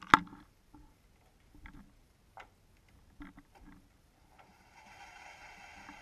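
Scattered knocks and clicks, one sharp and loud about a third of a second in and several softer ones after it, then a steady hum of several pitches starting about five seconds in.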